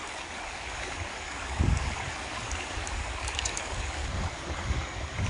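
Small waves washing and trickling over the rocks at the water's edge, with wind buffeting the microphone and a single low thump about two seconds in.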